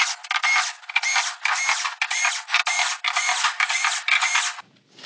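Electric screwdriver whirring in many quick, repeated bursts as it backs out the screws holding the TV's plastic back cover.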